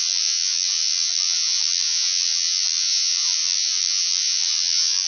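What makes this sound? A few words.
pressure canner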